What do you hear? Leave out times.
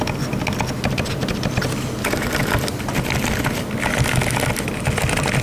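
Continuous typing on a CannonKeys Rekt1800 mechanical keyboard fitted with silent switches (lubed, filmed Silent Alpacas) and GMK 8008 keycaps. The keystrokes are quiet, muffled taps in a dense, steady stream, with an occasional sharper, louder key strike.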